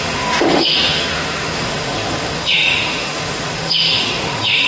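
A marker squeaking on chart paper in four short strokes spread over a few seconds, with a light knock against the board near the start, as a mistake on the chart is written over.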